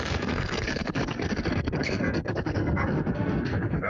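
Blast wave from a cruise-missile explosion picked up by a home security camera's microphone. It starts suddenly and goes on for about four seconds of dense, loud rumbling noise full of rattling and clatter as windows and doors are battered.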